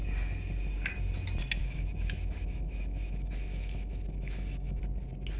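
A steel spoon scraping and scooping solid ghee out of a bowl, with a few light clicks and scrapes, mostly in the first half, over a steady low hum.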